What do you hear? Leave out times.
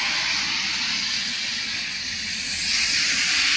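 Rushing mountain stream: a steady hiss of water over rocks that swells and fades.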